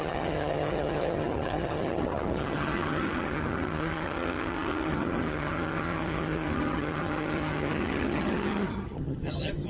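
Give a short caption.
Turbocharged two-valve V8 of a Ford Mustang Bullitt at full throttle on a quarter-mile drag pass, loud and deep as heard inside the cabin.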